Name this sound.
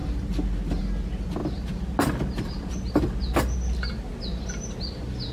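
mortar and pestle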